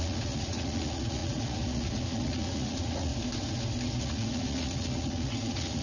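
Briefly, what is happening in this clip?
Diced meat and onions sizzling in a nonstick frying pan.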